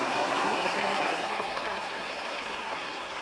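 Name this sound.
stream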